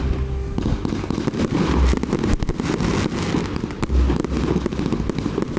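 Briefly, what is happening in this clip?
Fireworks display: aerial shells launching and bursting with repeated deep booms, over dense crackling and popping that runs on throughout.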